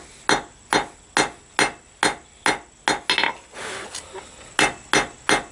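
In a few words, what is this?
hammer on anvil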